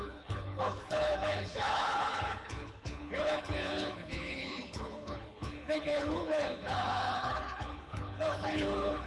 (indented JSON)
{
  "title": "4.Albergaria dos Doze, Leiria, Portugal. Folk band family(by A.Mainenti)",
  "latitude": "39.91",
  "longitude": "-8.63",
  "altitude": "77",
  "timezone": "Europe/Berlin"
}